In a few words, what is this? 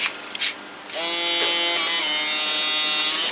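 power tool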